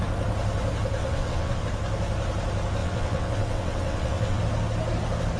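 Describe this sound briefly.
Diesel locomotive engine idling steadily, a deep even rumble with a continuous low hum.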